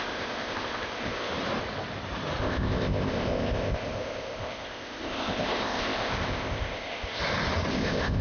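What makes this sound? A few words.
ocean waves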